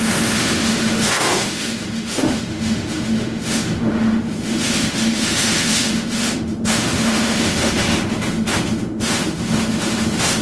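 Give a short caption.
Sheet of aluminum foil crinkling as it is pressed and folded down over the edges of a baking dish.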